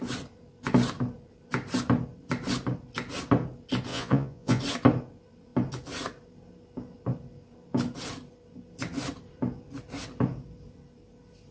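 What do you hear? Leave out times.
Small kitchen knife slicing a green bell pepper into strips on a wooden cutting board.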